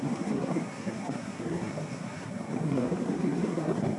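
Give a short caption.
Wind buffeting the microphone of a camera on a moving car, a steady rushing noise that swells and eases a little.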